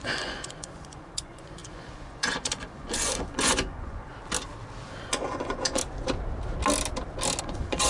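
Metal clicks, knocks and scrapes from a steel swivel-seat plate being shifted and set down on the seat base, the loudest a sharp knock about seven seconds in. Wind rumbles on the microphone near the end.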